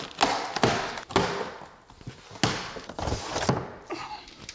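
Cardboard shipping box being opened: packing tape cut and pulled off, then a quick run of cardboard rustles, scrapes and dull thumps as the flaps and contents are handled and the plastic horn antenna is lifted out.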